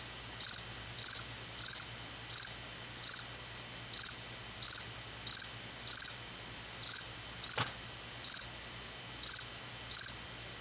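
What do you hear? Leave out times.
Male field cricket chirping.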